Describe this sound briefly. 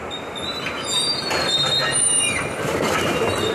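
Scania P310 rear-loader refuse truck's diesel engine running while its rear hopper is worked.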